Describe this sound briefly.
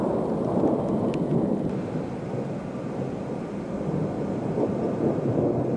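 Thunder rumbling in long, rolling swells over a steady hiss of rain.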